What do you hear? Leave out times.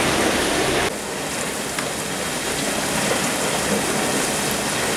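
AEG 50750 dishwasher running its programme: a steady rushing of water sprayed inside the tub.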